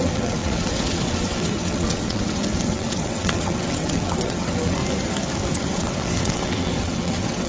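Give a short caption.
Sliced mushrooms and red onion sizzling steadily in a non-stick frying pan, with a few light clicks of a utensil stirring against the pan.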